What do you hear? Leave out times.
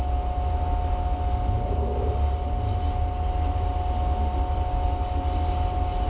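Race car running at speed on track, heard from inside the car: a dense, steady low engine and road drone with a constant whine above it.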